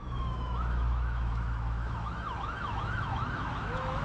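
Emergency vehicle siren: a falling wail gives way to a fast up-and-down yelp of about three sweeps a second, then a slow rising wail begins near the end, over low traffic rumble.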